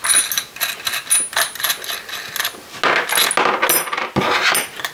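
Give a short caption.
Irregular small metallic clicks and clinks of steel washers and a removed bottom-bracket ball bearing knocking against an M8 threaded rod and a plastic pipe piece as a homemade bearing puller is taken apart by hand.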